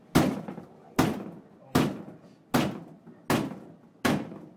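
A wine bottle's base struck repeatedly against a wall to knock the cork out without a corkscrew: six sharp knocks, about one every three-quarters of a second, each with a brief ringing decay.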